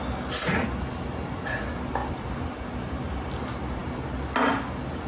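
A steel drinking tumbler knocks once, sharply, against a table about four seconds in, with a brief ring. Under half a second in there is a short hiss.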